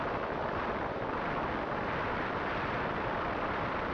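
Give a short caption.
Onboard recording of a small electric RC flying wing (AR900) in flight at half throttle: a loud, steady rush of wind over the airframe and the camera's microphone, with buffeting and a faint steady motor-and-propeller whine underneath.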